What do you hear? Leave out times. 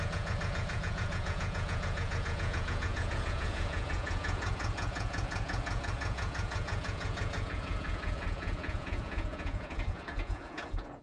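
SAME tractor's diesel engine running with a steady, even beat of firing pulses.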